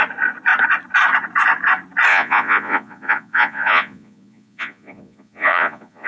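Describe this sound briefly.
Soft, irregular scratching and rustling of fingers working beading wire through a clasp and back into a crimp tube.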